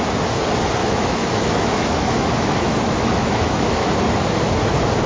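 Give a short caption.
Steady, even roar of distant road traffic.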